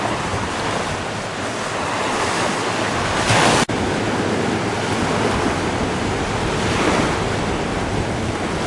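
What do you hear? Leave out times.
Surf and small waves washing onto a sandy beach in a rocky cove.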